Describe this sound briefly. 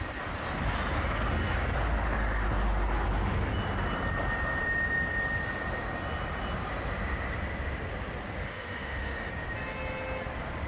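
Bombardier Flexity 2 tram's wheels squealing on curved street track: a thin, high, steady squeal that comes and goes.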